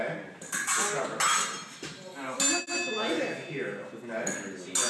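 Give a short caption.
Steel épée blades clashing and scraping against each other, in a string of sharp metallic clinks with a brief high ring, irregularly spaced.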